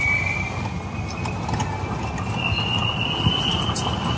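Tesla taxi under way, heard from inside the cabin: a steady low road rumble with a faint high whine that climbs slowly in pitch.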